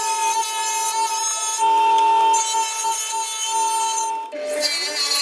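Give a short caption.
Wooden strips clattering as they are handled on a workbench.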